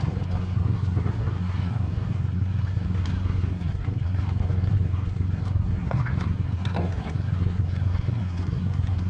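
Boat motor running slowly in gear with a steady low hum, with faint splashes and clicks as a trotline is hauled in by hand.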